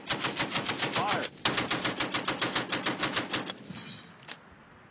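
M2 Browning .50-calibre heavy machine gun firing long bursts at about eight rounds a second, with a short break about one and a half seconds in. The firing stops near four seconds, one last single shot follows, and the echo fades.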